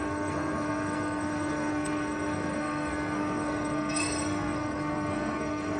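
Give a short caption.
Steady hum of a powered hydraulic press brake idling.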